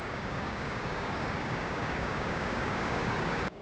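The River Dart, swollen after heavy rain, with fast water rushing over and around rocks: a steady rushing of water that cuts off suddenly near the end.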